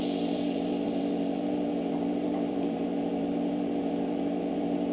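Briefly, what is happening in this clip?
TIG welder tacking 4130 chromoly steel tube: a steady electrical hum.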